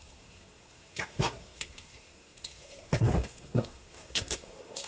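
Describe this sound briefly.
Fish being cleaned at a kitchen sink: water splashing and dripping as pieces are handled in a container of water, with scattered knocks of a knife and fish on a wooden cutting board.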